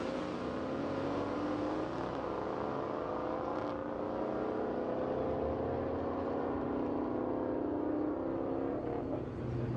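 A car engine running with a loud, steady drone whose pitch climbs slowly.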